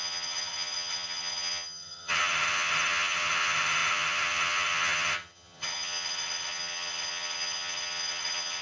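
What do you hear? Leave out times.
A bank of electric doorbells and buzzers, sequenced by an IDEC Micro-1 PLC, ringing in changing combinations.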